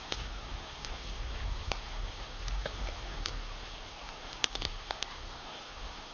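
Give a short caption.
Steady outdoor hiss like light rain or running water, with scattered small clicks and ticks.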